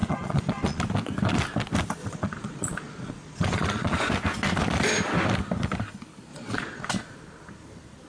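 Metal hand tools clinking and clattering: two bursts of sharp clicks and knocks, then a single click a couple of seconds later.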